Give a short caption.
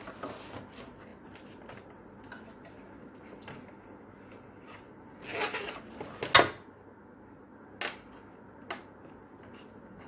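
A plastic fan casing being handled by hand: scattered clicks and scrapes of the plastic parts.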